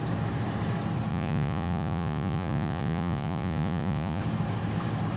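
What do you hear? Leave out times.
A steady low mechanical hum, even throughout, with a faint thin tone above it. No other sound stands out.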